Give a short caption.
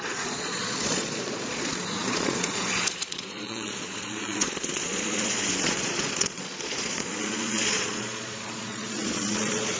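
Ryobi 24V cordless electric string trimmer running, its motor whine rising and falling over and over as the variable-speed trigger is squeezed and eased, with the spinning line hissing through grass.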